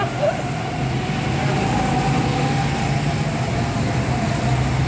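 Go-kart engine running with a steady drone and a faint steady whine, heard from the driver's seat as the kart pulls out onto the track.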